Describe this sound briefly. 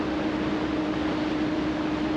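Water taxi's engine running steadily as the boat cruises, a constant drone under the rush of wind and water passing the hull.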